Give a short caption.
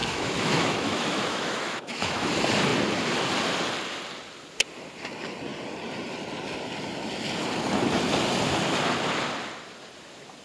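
Small surf waves breaking and washing up the sand at the shoreline, swelling and fading in several long surges, with wind on the microphone.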